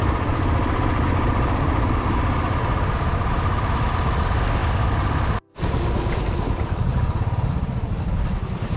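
Motorcycle engine running steadily at road speed, heard from the rider's own bike. The sound drops out for a moment a little after five seconds in, then the ride continues.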